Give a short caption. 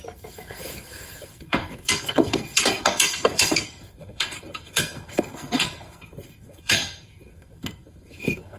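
Hand ratchet clicking in short irregular runs, with sharp metallic taps, as a nut is snugged up by hand behind a horn bracket on a golf cart frame.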